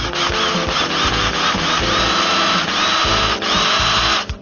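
Power drill running in one long burst, its whine wavering in pitch, with a brief break shortly before it stops.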